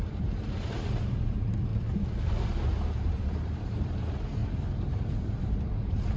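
Heavy rain beating on a car's windshield and body, heard from inside the cabin, over the steady low rumble of the car driving on a wet road.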